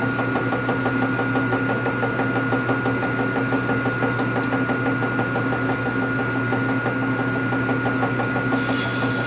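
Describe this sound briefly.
A shop machine tool running with a steady motor hum and whine while a cutter works metal in a fine, even rhythm.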